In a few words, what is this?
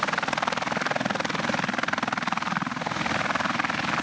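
helicopter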